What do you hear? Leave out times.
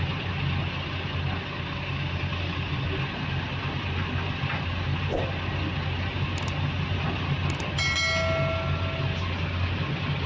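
Heavy tipper truck's diesel engine running with a steady low drone, heard from inside its cab as it drives slowly.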